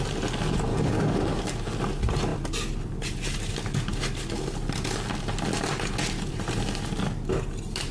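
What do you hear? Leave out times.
Close-up crunching of dyed chalk blocks being bitten and chewed: a dense, irregular run of sharp crunches and crackles. The dyeing and pasting have made this chalk crunchier and dustier than usual.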